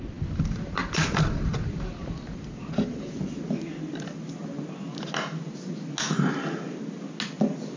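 Plastic top shell of a DJI Mavic drone being worked loose by hand from the body, with handling rustle and scattered sharp plastic clicks and snaps as the clips let go. Three clicks come close together a little after half a second in, and single ones follow later.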